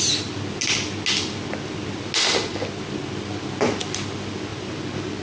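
Crown cap prised off a bottle of homebrewed pale ale, with a short hiss of escaping carbonation, followed by a few sharp clicks and knocks, the loudest about two and a half seconds in.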